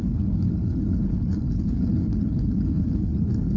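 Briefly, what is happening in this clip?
Cabin noise inside a Boeing 737-800 as it lands.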